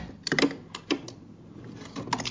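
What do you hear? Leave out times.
Refrigerator door dispenser dropping pizza rolls into a glass beer mug.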